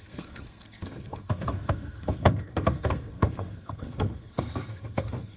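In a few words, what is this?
footsteps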